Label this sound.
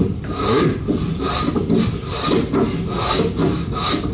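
hand plane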